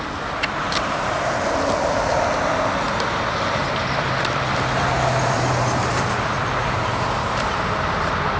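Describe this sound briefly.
Road traffic on a multi-lane street: cars passing with steady tyre and engine noise that swells as vehicles go by, over the rolling of skateboard wheels on pavement. A few short sharp clicks are scattered through it.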